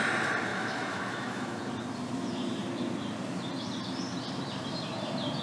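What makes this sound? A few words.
breathing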